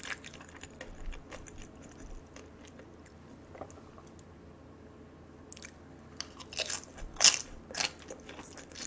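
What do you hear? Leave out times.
Close-miked chewing of crisp fried food, wet mouth sounds with scattered small crunches and clicks.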